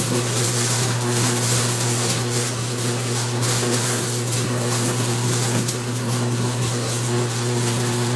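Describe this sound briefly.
A straw-shredding machine running steadily, its toothed rotor turning and shredding hay fed into it. A constant low hum sits under a dense rushing noise.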